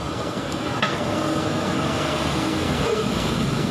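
Steady low rumble of a heavy vehicle running on the street outside, growing slightly louder, with a single knock about a second in.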